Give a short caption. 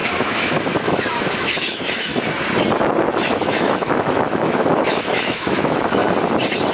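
Railroad tank cars of a freight train rolling past close by: steady wheel-on-rail noise with clicks of wheels over the rail joints.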